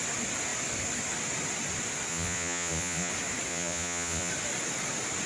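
Madhabkunda waterfall in monsoon flood, a muddy torrent swollen by hill runoff pouring over the cliff and rushing steadily, with a steady high hiss over it.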